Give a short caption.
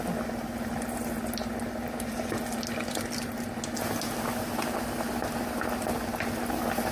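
Breaded chicken legs deep-frying in very hot oil.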